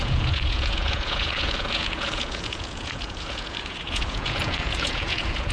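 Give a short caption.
Wind buffeting the microphone of a moving camera, a rumble that swells and fades, with steady crackling from rolling or stepping over gravel and rough concrete paving.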